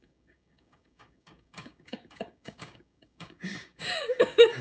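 A woman laughing. It starts about two seconds in as short, breathy, silent-laugh puffs and builds into open voiced laughter near the end.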